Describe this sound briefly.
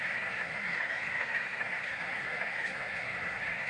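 A pair of Kubota DC-60 combine harvesters running steadily as they cut rice: an even, hissing machine drone that holds constant without a break.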